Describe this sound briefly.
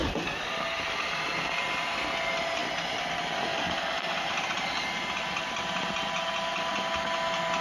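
iRobot Roomba S7 robot vacuum driving over carpet.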